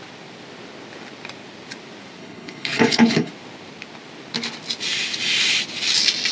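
A few sharp metal clacks about three seconds in as jewelry pliers are set down on the tabletop, then a couple of seconds of light scratching and rustling as jewelry wire is handled and threaded through a beaded pendant.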